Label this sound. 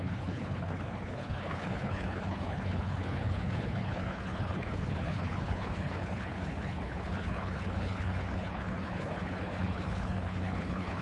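ship engine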